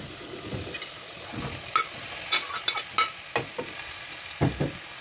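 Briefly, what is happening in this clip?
Chicken adobo sizzling as it fries down in its sauce in a metal pot, stirred with a metal spatula. A steady sizzle runs under several sharp clinks and a few duller knocks of the spatula against the pot.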